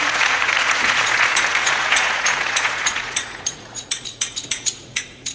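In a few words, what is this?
applause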